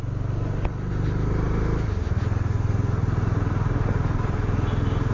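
Bajaj Dominar 400's single-cylinder engine running under way on a ride, with a short click about half a second in and a change in its note about two seconds in. It runs cleanly, without the valve-shim noise that was the owner's complaint.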